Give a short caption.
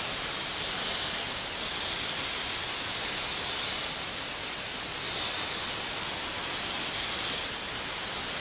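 CNC plasma cutter torch cutting 11-gauge mild steel: a loud, steady hiss of the arc and air jet.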